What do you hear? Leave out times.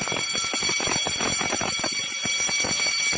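Electric fire alarm bell of a conventional fire detection and alarm system ringing loudly with rapid hammer strokes, set off from the control panel's evacuate function during a test.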